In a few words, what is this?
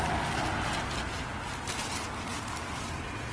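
vehicle engine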